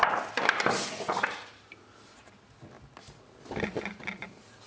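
Scraping and rubbing with a few sharp knocks, as of something being handled and moved against a hard surface: a loud spell of about two seconds at the start, then a shorter, quieter one about three and a half seconds in.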